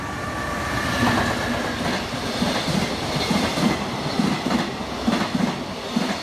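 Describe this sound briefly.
JR Freight EF210 electric locomotive and its container wagons passing along the track. It begins with a steady whine as the locomotive approaches.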